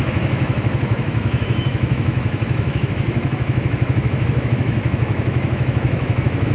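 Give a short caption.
Motorcycle engine running steadily at an even speed, with no revving, under a constant rush of noise.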